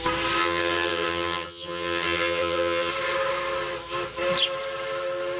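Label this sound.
train whistle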